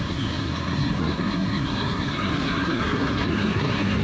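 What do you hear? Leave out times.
Outdoor night sounds.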